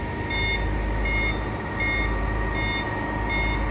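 Truck reversing alarm beeping at an even pace, about four beeps every three seconds, over a truck engine running steadily.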